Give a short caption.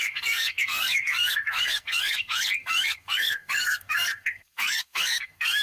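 Yellow-vented bulbuls chattering with many overlapping bubbly calls, a noisy lure recording for attracting the birds.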